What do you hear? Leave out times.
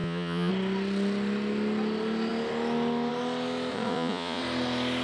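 Turbocharged diesel four-wheel-drive pickup engine at full throttle, pulling a weight-transfer sled.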